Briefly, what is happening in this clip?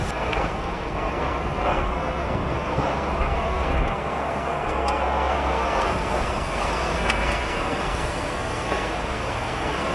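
Tractor engine running with a TMR feed mixer wagon turning, a steady mechanical drone while mixing and feeding out hay ration. The load changes several times.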